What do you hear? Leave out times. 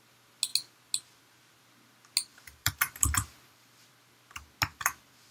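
Scattered clicks of a computer mouse and keyboard, coming singly and in quick clusters of two to four, over near-silent room tone.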